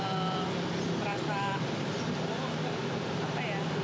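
Indistinct voices over steady background noise with a constant low hum.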